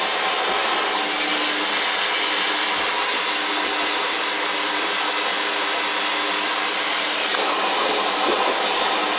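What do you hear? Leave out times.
Hoover Dynamic front-loading washing machine drum turning a sudsy load of laundry, its motor giving a steady whirr with a faint whine.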